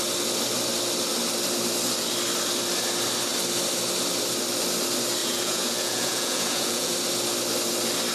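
Belt grinder running a cork belt with a steel knife blade held against it, refining the grind to a satin finish. It makes a steady whir with a low hum that holds even throughout.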